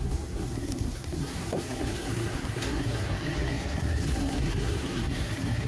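Traxxas TRX-4 radio-controlled crawler driving over the forest floor: crackling of leaves and twigs over a low rumble, with a sharp snap about two seconds in.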